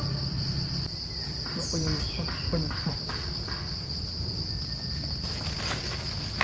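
Steady, high-pitched drone of insects such as crickets or cicadas, with a few faint short sounds and some rustling near the end.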